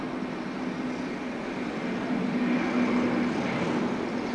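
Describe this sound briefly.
Airbus A330-300 airliner's jet engines at takeoff thrust.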